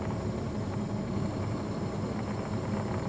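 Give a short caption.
The Caterpillar C13 ACERT diesel engine of a 2009 NABI 40-SFW transit bus running steadily, heard from on board with its engine cooling fans switched off.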